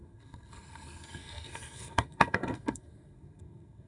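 A rotary cutter with a blunt blade rolls along a steel rule through a strip of Theraband Gold latex on a cutting mat: one scraping stroke of about a second and a half. Then comes a quick run of sharp clicks and knocks, the loudest sounds here.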